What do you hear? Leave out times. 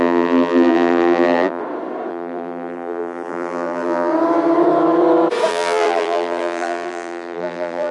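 Racing superbike engines revving high and climbing through the gears, pitch rising and falling with each shift.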